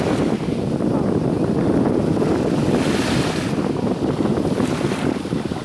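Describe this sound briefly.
Wind blowing over the camera microphone, swelling and easing in gusts.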